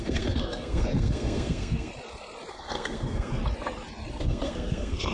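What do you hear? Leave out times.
Mountain bike riding fast down a dirt trail: wind buffeting the microphone over the rumble of knobby tyres on dirt, with scattered clicks and rattles from the bike over bumps.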